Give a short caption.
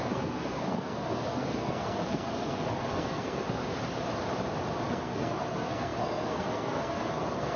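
Steady rush of wind on the microphone and water churning past a small boat under way, with the boat's engine running underneath as a faint steady hum.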